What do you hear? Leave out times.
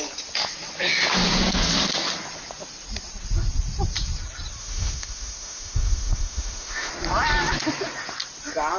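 A man yelling from high up on a giant rope swing as he swings out and back.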